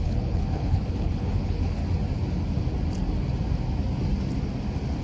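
Steady low engine rumble from a ship or boat underway, mixed with wind and water noise.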